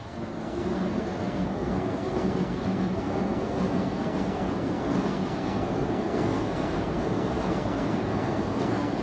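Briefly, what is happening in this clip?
JR Keihin-Tohoku Line E233-series electric commuter train running past on the track below.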